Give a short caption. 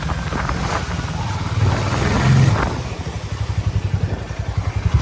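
Harley-Davidson X440's single-cylinder engine running as the motorcycle is ridden slowly.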